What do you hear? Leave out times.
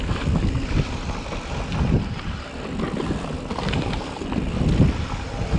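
Wind buffeting the microphone.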